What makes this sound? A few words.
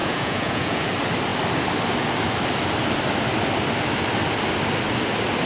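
rapids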